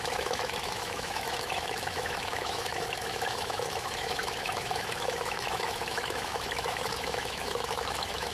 Greentree Park Cascade, St. Louis, Missouri, USA - Greentree Cascade
Small cascade near bridge. Distant hum of power lines and electric substation.